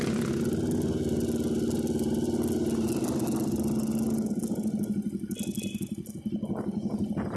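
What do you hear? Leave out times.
Motorcycle engine running as it is ridden.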